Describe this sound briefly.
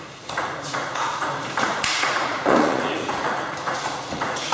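Table tennis ball being struck back and forth: quick runs of sharp clicks as it hits the rackets and bounces on the table, repeating throughout with short breaks between points.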